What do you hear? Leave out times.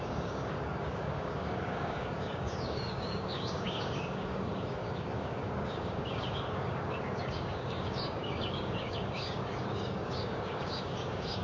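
Male Oriental magpie robin singing: a continuous run of varied short whistled notes and quick sweeps, over a steady background noise.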